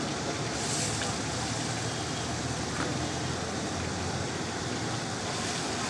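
Food deep-frying in a large karahi of hot mustard oil: a steady, even sizzle of vigorously bubbling oil.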